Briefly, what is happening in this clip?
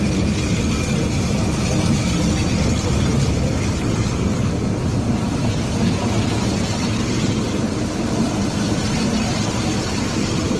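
Rhaetian Railway Capricorn electric multiple-unit train moving slowly past, a steady mechanical hum of its motors and equipment under a rolling hiss, with a faint high whine that comes and goes.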